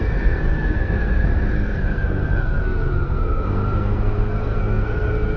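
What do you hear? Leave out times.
A 50cc GY6 four-stroke scooter engine running at cruising speed, heard from the rider's seat with wind rushing over the microphone. A high whine rides on top of it, dipping briefly early on.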